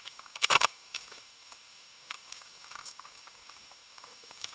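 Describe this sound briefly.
Irregular small scratching and clicking as thin copper wire and a soldering iron are handled against a battery-protection circuit board and 18650 cell pack.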